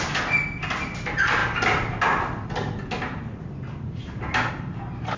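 A run of irregular knocks and scrapes, loudest at the start and again about one and a half seconds in.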